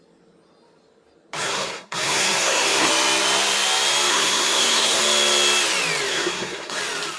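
Electric jigsaw blipped on about one and a half seconds in, then run up to speed with a rising whine and sawing steadily through a wooden board for about four seconds. The motor then winds down with a falling pitch, is triggered once more briefly, and coasts down before the sound cuts off.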